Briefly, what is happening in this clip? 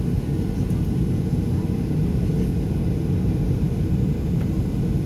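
Steady low rumble of a Ryanair Boeing 737's engines and airframe heard inside the passenger cabin as the jet taxis on the ground before the takeoff roll.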